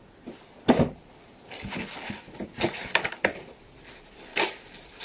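Hands handling a new iPhone 12 Pro Max while switching it on: one sharp knock about a second in, then scattered light clicks and rustles.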